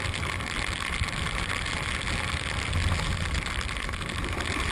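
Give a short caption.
Snowboard sliding through fresh powder snow: a steady hiss, with a few knocks.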